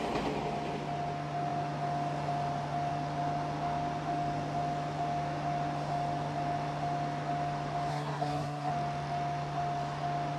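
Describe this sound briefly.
A JR West 381 series Yakumo electric limited express train approaching and passing.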